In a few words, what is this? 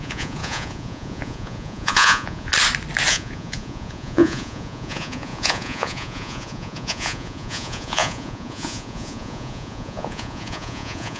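paper punch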